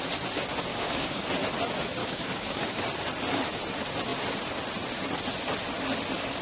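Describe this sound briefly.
KM 60 cashew colour sorting machine running: a loud, steady hiss with no pauses or changes.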